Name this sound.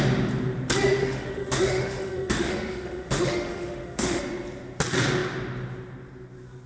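focus mitt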